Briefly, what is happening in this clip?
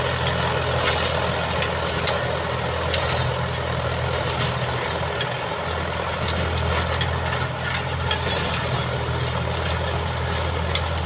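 Tractor diesel engine running steadily under load, pulling a rotavator that is tilling dry soil.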